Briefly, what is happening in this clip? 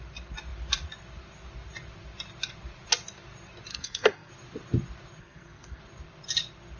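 Screwdriver and plastic plug parts being handled on a workbench while a generator cord plug is wired: scattered small clicks, taps and rubs.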